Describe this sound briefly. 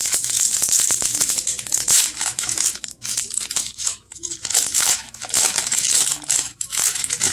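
Foil wrapper of a trading card pack being torn open and crinkled in the hands: sharp crackling crinkles and tearing, coming in uneven runs with brief pauses.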